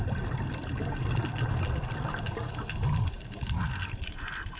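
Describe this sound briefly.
Water rushing past an underwater camera, low and uneven.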